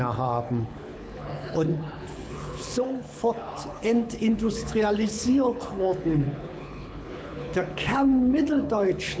Produktion: Deutschlandradio Kultur/Norddeutscher Rundfunk 2009